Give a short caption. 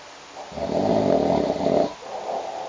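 Snoring.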